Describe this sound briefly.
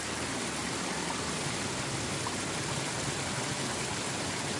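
Mountain stream rushing down a smooth rock chute, a steady, unbroken rush of water.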